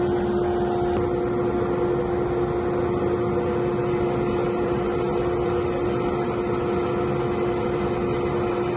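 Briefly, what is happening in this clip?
Bandsaw running and ripping thin strips off hardwood blocks against the fence: a steady hum with the hiss of the blade cutting through the wood.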